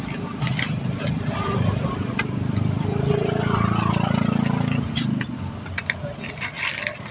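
A man's voice mumbling indistinctly while he eats, with no clear words.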